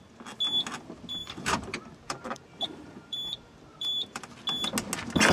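Mobility scooter's warning beeper sounding short, high beeps at irregular gaps, roughly one or two a second, over the whirr of its electric motor. A loud rustling burst comes near the end.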